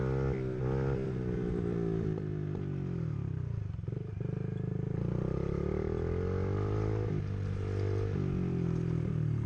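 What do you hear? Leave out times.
Small dirt bike engine running under way, its pitch rising and falling over and over as the rider opens and closes the throttle.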